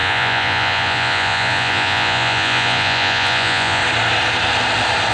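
Airbus A319 airliner's jet engines making a steady, loud noise as it rolls out along the runway just after touchdown.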